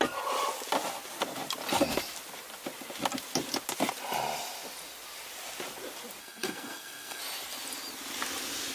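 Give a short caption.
Someone shifting about inside a car, bedding and fabric rustling.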